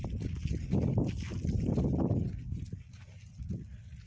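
Footsteps on a dirt and gravel path while a dead gopher on a string is dragged over the ground, scraping along, over a steady low rumble. The noise swells between about one and two and a half seconds in.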